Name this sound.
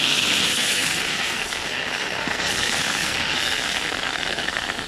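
rocket motor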